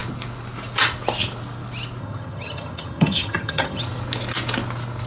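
A few small, sharp clicks and ticks of plastic rhinestone stickers being peeled from their sheet and pressed onto a paper sticker picture, the sharpest about a second in.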